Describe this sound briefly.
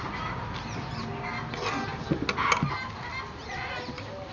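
Chickens clucking, several short calls scattered through, with a few sharp taps of a knife and hands on a wooden cutting board as oyster mushrooms are torn and cut.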